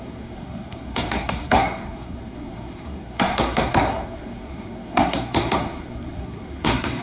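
A small spice jar of paprika being shaken over a stainless steel bowl: four bursts of quick, sharp clicking shakes with short pauses between them.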